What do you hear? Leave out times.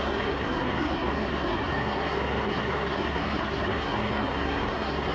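Steady vehicle running drone, engine hum mixed with road noise, unchanging in pitch and level, as from a vehicle cruising at constant speed.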